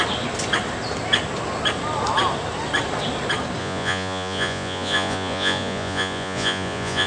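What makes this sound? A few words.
animal call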